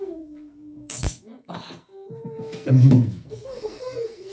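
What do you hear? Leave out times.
A person humming a slow, wordless tune of long held notes that step up and down between a few pitches.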